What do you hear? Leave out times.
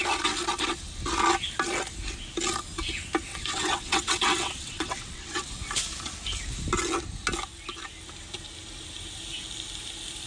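A wooden-handled ladle stirring and scraping ingredients frying in an unglazed clay pot, with a steady sizzle beneath.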